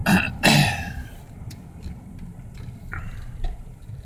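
A person coughs twice in quick succession, over the low steady rumble of road noise inside a car.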